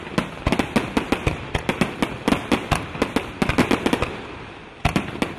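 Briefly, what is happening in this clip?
Fireworks display.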